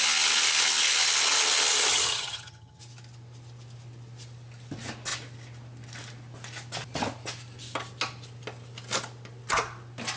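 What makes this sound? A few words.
fluid draining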